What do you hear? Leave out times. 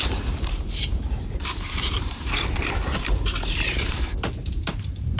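Ice axe and shovel chopping and scraping into packed snow to dig out a snowed-in hut entrance: a scatter of short knocks and scrapes over a steady low rumble.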